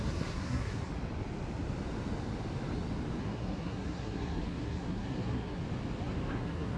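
Steady rushing noise of wind buffeting the microphone, over the rush of river water pouring through the gates of a weir.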